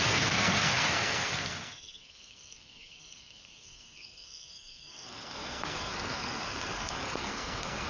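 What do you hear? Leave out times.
Outdoor nature ambience.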